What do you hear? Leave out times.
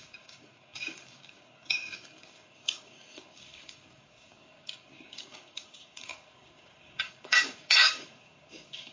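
Metal spoon and fork clinking and scraping against a ceramic plate while eating.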